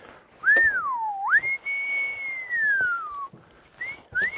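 A person whistling a single clear tone: a quick rise and dip, then a long high note that slowly falls, and two short up-and-down whistles near the end.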